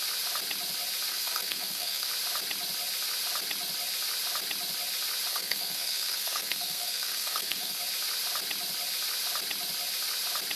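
Steady hiss that starts suddenly, with faint ticks scattered through it.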